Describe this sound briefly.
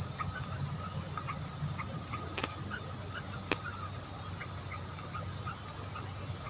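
Steady high-pitched insect drone.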